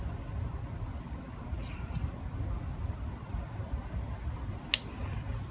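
Low, steady rumble of road-paving machinery, with a single sharp click about five seconds in.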